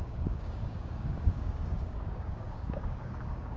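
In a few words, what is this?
wind noise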